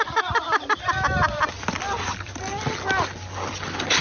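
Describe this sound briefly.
Excited, high-pitched voices calling out in short bursts, with no clear words.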